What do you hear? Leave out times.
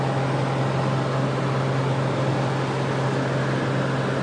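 Light aircraft's engine and propeller at takeoff power, heard from inside the cabin through the takeoff roll and climb-out: a steady, loud drone.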